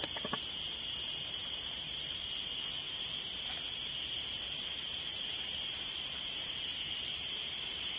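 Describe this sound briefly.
Dense, steady insect chorus of several shrill high-pitched layers sounding at once.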